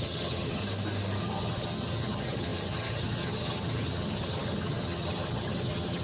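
Spice paste with oil and a little water bubbling and sizzling in an aluminium pot as it is stirred with a spoon, a steady hiss over a low hum: the masala being fried down for biryani.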